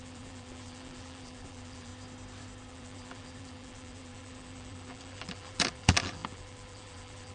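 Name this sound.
computer mouse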